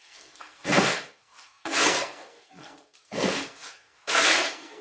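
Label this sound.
shovel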